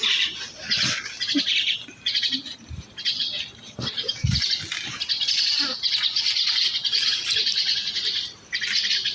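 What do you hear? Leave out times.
Small birds chirping in a nearly continuous rapid chatter.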